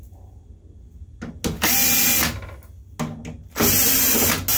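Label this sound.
cordless drill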